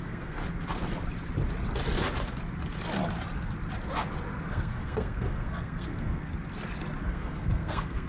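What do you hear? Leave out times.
Steady low hum and wind noise on a boat on the water, with scattered knocks and clicks from the boat and gear.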